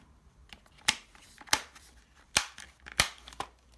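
Plastic clips on a Dyson V8/V10 motorised cleaner head snapping into place as the clear cover is pressed back on: four sharp clicks spread over a few seconds, with fainter ticks between.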